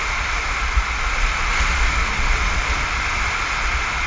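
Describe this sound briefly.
Steady rush of water inside an enclosed tube water slide as a rider slides down it, with an uneven low rumble from the ride on the rider's camera.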